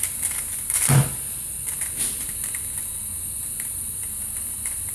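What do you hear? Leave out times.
Angstrom Valk 3 Elite M magnetic 3x3 speed cube being turned in the hands, its plastic layers clicking rapidly over a steady hiss.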